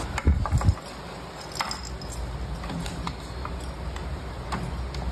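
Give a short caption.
A cat batting a small plastic ball toy hanging on a string: scattered light clicks and clinks as the ball knocks about against the exercise bike.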